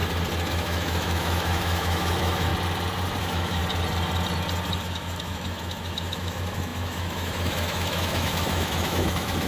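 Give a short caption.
Kubota R1-551 rice combine harvester at work cutting and threshing rice.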